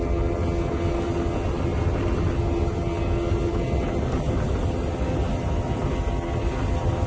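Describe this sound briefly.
Outboard motor of a 19-foot Robalo boat running steadily at speed, a constant drone over the rush of water churned up in the wake.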